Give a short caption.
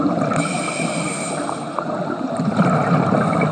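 Scuba regulator breathing underwater.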